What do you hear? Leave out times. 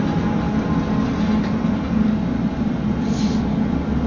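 Steady low drone of a mining dragline's machinery, heard inside the operator's cab as the machine swings with its bucket hanging from the ropes.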